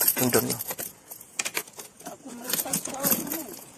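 A man's voice: a short low utterance at the start, then faint murmuring, with a few short sharp clicks in between.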